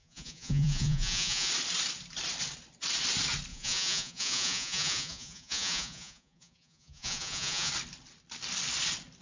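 Clear plastic bag crinkling and rustling in repeated bursts as it is pulled off a full-size football helmet, with a brief low thud about half a second in.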